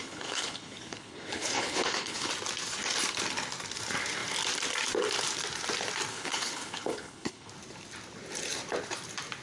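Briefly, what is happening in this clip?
Thin plastic bottle, cut down and used as an orchid pot, crinkling and crackling in irregular bursts as hands squeeze and twist it to loosen the bark and roots packed inside; the pot-bound roots are hard to free.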